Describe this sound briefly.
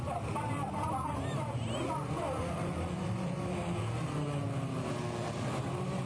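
Several banger-racing cars' engines running and revving together on the track, pitches rising and falling over a steady low rumble.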